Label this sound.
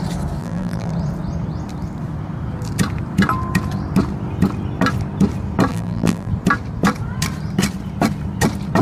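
mortar and pestle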